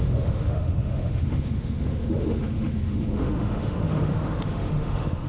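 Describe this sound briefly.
Loud, steady rumble of a vehicle driving on a wet highway: engine, tyres and water spray on the road.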